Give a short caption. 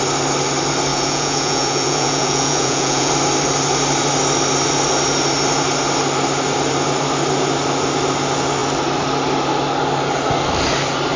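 TIG (GTAW) welding arc on thin titanium.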